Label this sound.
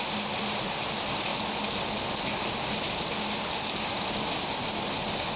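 rain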